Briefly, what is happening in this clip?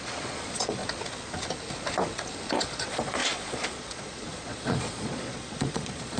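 Scattered light metallic clicks and knocks as the finned cylinder end of an antique Essex hot-air (Stirling) engine is handled and worked off by hand.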